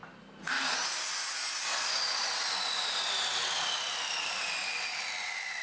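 Electric compound miter saw starts suddenly about half a second in and cuts through a round wooden rail, then its motor spins down with a slowly falling whine until the sound stops abruptly near the end.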